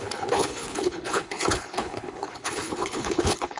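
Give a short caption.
Rigid clear plastic blister packaging crackling, clicking and creaking as it is pried open by hand.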